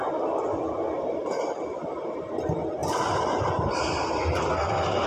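Badminton being played in a large indoor hall: a few short clicks from racket strokes and footsteps on the court over steady background noise, which grows louder about three seconds in.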